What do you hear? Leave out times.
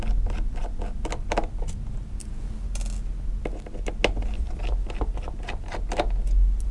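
Precision screwdriver turning out the small screws of an ASUS UX303LA laptop's metal display hinge: a run of irregular small metallic clicks and ticks.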